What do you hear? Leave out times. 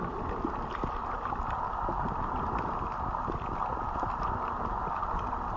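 Underwater sound picked up through a sealed waterproof camera.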